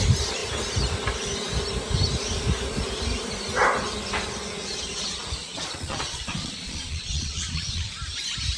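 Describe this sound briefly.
Honeybees buzzing around a hive box entrance, a steady hum that fades and returns, with birds chirping in the background.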